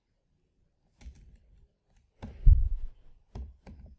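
Computer keyboard keystrokes: after about a second of quiet, a few scattered key clicks. The loudest, about two and a half seconds in, has a heavy thud.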